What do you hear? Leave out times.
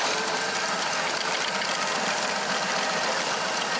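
A tractor's engine running steadily under load while it drives a Kobashi GAIA rotary ditcher, whose spinning rotor and gearbox churn through the soil cutting a ditch.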